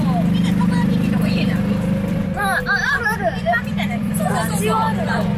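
Golf cart running with a steady low hum under women's chatter; the hum dips and shifts about two and a half seconds in, then carries on.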